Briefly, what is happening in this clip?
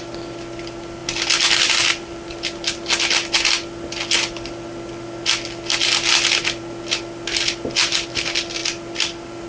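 4x4 speed cube being turned quickly by hand: quick bursts of plastic clicking and clattering as its layers turn, with brief pauses between runs of moves.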